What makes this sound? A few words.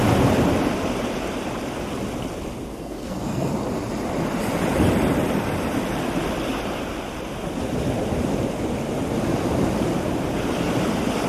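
wind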